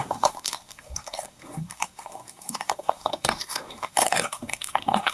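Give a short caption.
Labrador retriever chewing a homemade dried shark cartilage treat.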